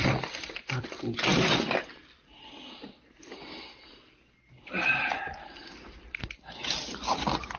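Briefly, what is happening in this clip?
A person clambering into a tight, rubble-floored tunnel: irregular scuffing and crunching of footsteps and body on debris, with bursts of breath and a few muffled words.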